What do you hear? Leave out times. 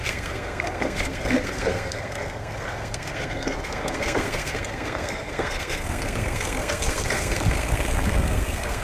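A 2019 Marin Bobcat Trail 5 hardtail mountain bike ridden down a dirt singletrack: a low rumble of tyres on the trail that swells and fades.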